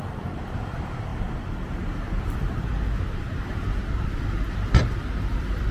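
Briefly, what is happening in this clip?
Street traffic: cars running and moving along the road beside the sidewalk, a steady low rumble.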